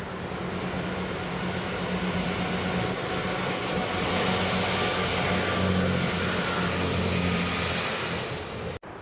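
Chiltern Class 165 diesel multiple unit passing close beneath, its diesel engines giving a steady low drone over the wheel and rail noise. It grows louder to a peak about six seconds in, then cuts off sharply about nine seconds in, leaving a much quieter background.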